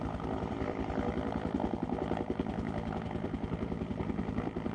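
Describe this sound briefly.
Agusta-Bell 205 helicopter hovering low, its two-bladed main rotor beating rapidly and steadily over the continuous run of its turboshaft engine.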